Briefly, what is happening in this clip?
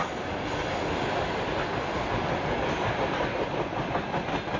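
Freight train wagons rolling past, their steel wheels clattering steadily over the rail joints.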